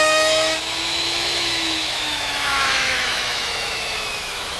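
Electric wood router running with a steady whine, then easing off about a second in and spinning down, its pitch falling slowly as the motor winds down. A short knock near the end.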